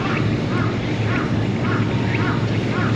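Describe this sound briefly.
Birds calling over a steady outdoor background.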